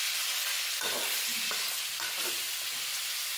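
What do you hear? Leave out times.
Mutton chops sizzling in hot coconut oil in a karahi, with a metal spatula scraping and knocking against the pan at irregular intervals as the meat is stirred and turned.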